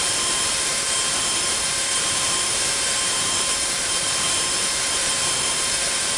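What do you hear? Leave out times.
Badly distorted Emergency Alert System broadcast audio.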